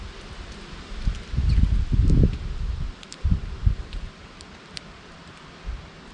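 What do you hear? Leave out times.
Wild birds at a feeder giving a few short, high, downward-sliding chirps.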